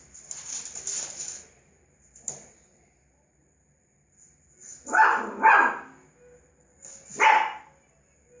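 Puppy giving three short barks, two close together about four and a half seconds in and one more near the end, after a brief stretch of rustling at the start.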